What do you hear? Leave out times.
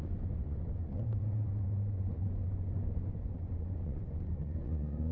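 Honda CB1300 Super Bol d'Or's inline-four engine running under way.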